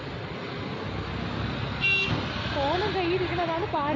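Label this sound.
traffic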